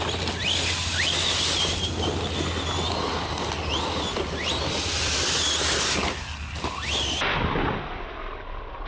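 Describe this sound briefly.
Losi Lasernut RC car's electric motor whining, the pitch rising and falling with repeated bursts of throttle over a steady rush of noise.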